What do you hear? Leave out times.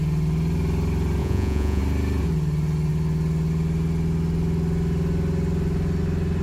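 1977 Chevrolet Camaro Z28's V8 engine heard from inside the cabin, pulling away and accelerating.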